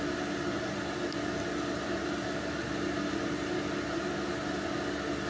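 Steady mechanical hum with a low held tone, and two faint ticks, one about a second in and one near the end.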